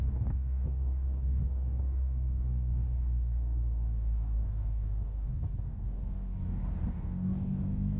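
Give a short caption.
Ford Bronco engine running at low revs while driving an off-road trail.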